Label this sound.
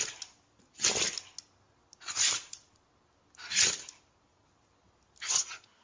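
dog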